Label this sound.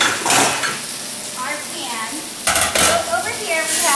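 water tap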